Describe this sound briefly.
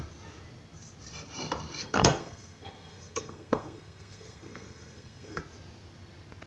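Stainless steel stand-mixer bowl clanking and knocking as it is handled and lifted off the mixer base.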